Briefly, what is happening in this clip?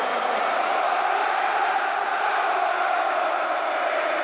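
Football stadium crowd chanting and singing together in a sustained massed chant.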